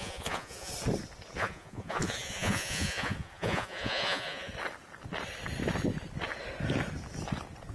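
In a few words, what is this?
footsteps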